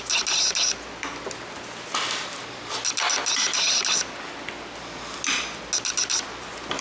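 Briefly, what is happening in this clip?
Screwdriver turning small screws in a toy-train motor's metal frame: light metallic clicking and scraping in three short spells.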